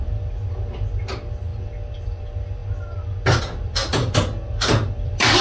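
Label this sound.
car engine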